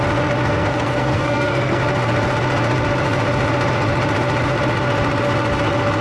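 South Bend Heavy 10 metal lathe running steadily under power feed, its threading tool cutting fine 44-threads-per-inch threads into the hand wheel pinion shaft.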